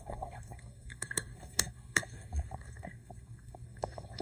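A cat eating wet food from a stainless steel bowl: soft, irregular chewing and smacking clicks, faint.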